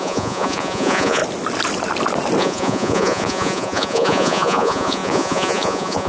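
Kayak paddle strokes in calm water: the blade dipping and splashing, with many small drips and trickles of water running off the paddle.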